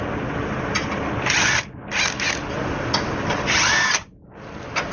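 Cordless drill running in several short bursts, its motor whine rising and falling with each squeeze of the trigger, as fasteners are driven into the truck's lower front bumper trim.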